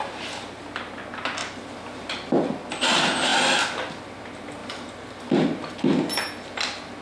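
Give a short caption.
Cordless impact driver run in several short bursts, backing out the front manifold bolts of a Comet P40 diaphragm pump.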